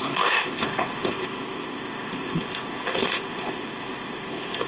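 A few small, sharp clicks and taps from handling tools and parts at a soldering bench: several in the first second and a half, a louder one about three seconds in, and a faint one near the end.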